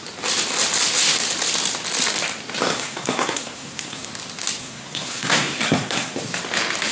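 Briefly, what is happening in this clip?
Paper crinkling and rustling in irregular bursts as a kitten paws, bites and rolls about in a sheet of wrapping paper, with a few sharper crackles along the way.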